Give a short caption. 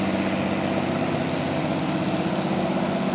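Engine of the Ullswater passenger boat Western Belle (one of the lake's "steamers") running steadily as it passes: a low, even hum with a fast regular throb.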